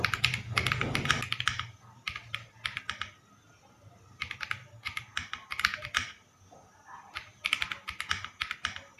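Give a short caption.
Mechanical keyboard with Zuoce Litchi Milk tactile switches being typed on in quick runs of keystrokes with short pauses between them, each key giving a crisp, clacky click.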